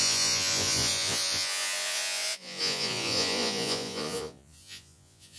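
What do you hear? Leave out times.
Angle grinder cutting through a brass hex bar clamped in a vise, slitting it lengthwise into halves for a split bushing.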